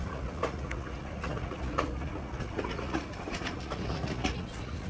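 PeruRail Andean Explorer train running on the rails: a steady low rumble with irregular clicks and knocks from the wheels and cars.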